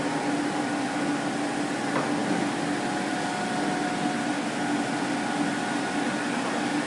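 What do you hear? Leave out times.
Steady whirring hum of running rubber hose production-line machinery, with a few constant tones over an even noise.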